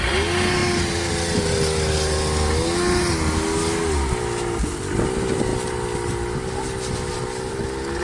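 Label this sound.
snowmobile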